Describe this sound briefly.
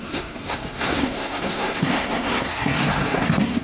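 Handling noise as a handlebar bag is pushed onto its handlebar bracket and adjusted: irregular rustling with many scattered clicks and knocks.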